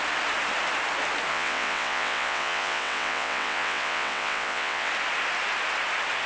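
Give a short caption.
A large audience applauding, steady and loud.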